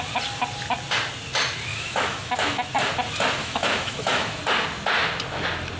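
Chickens clucking in quick runs of short notes, mixed with a series of sharp wet smacks and clicks of a person eating and chewing fish.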